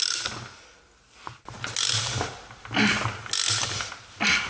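Hand socket ratchet clicking in short strokes, about one a second, as the puller's forcing screw is tightened against a stuck differential side bearing.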